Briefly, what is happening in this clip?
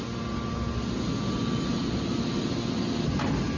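Hydraulic scrap metal baler running: the steady hum of its electric motor and hydraulic pump with a rush of oil flow.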